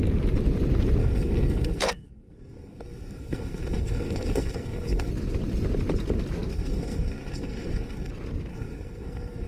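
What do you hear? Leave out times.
Mountain bike riding fast down a rocky trail, heard through a helmet camera's microphone.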